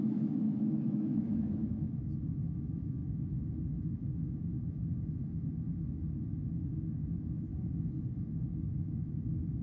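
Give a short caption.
Steady low roar of a Boeing 777-300ER's engines and airflow heard inside the passenger cabin.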